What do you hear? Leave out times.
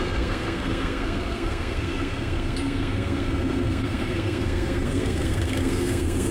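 Freight train of covered sliding-wall wagons rolling past close by: a steady rumble with the clatter of the wheels on the rails.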